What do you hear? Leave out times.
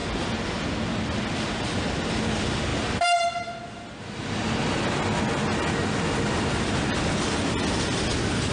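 Container freight train hauled by an FS E.652 electric locomotive passing, with a steady rumble and clatter of wagon wheels on the rails.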